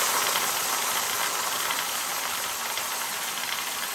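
Compressed-air blow gun blasting air into a plastic bottle, a loud steady hiss as the air whirls the small raffle balls around inside.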